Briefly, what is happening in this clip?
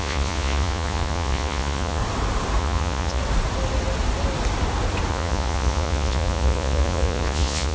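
Summer outdoor ambience with insects: a faint buzz that wavers in pitch comes and goes, with fast faint high ticking, over a steady low rumble.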